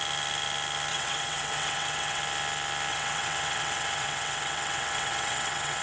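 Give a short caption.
Milling machine end mill at 1200 RPM cutting a slot in metal, a steady ringing whine of the cut over the spindle's hum.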